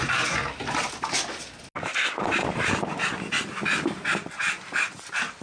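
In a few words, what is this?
dog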